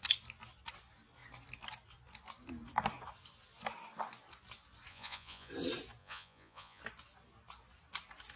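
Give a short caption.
Irregular crackling and clicking of monkeys scrambling over stone among dry leaves.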